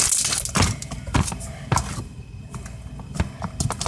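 Irregular sharp knocks and clicks from hands handling things right at the microphone, with a brief rustle near the start. The knocks come about every half second at first, then thin out and fade past the middle.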